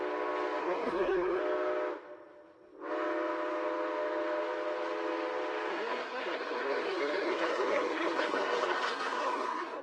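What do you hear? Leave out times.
Six-chime steam locomotive whistle, the 'Central of Georgia' chime on Southern No. 4501, blowing a chord of several steady tones in a series of blasts.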